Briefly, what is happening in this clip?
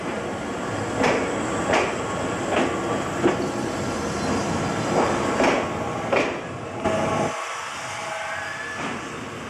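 Ohmi Railway 820-series electric train (set 821F) pulling slowly into a station: its wheels clack over the rail joints at a slowing rhythm under a steady running rumble.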